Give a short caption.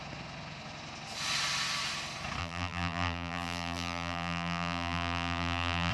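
Light truck's engine running steadily at low revs.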